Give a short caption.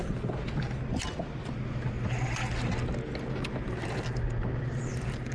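Steady low hum of a bow-mounted electric trolling motor, with a few sharp clicks from a baitcasting reel and rod being handled.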